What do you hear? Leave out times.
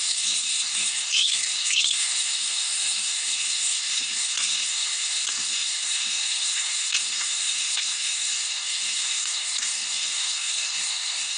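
Metal wire whisk stirring thickening béchamel in a saucepan, with scattered light clicks and a few short squeaks of the wires against the pan over a steady high hiss.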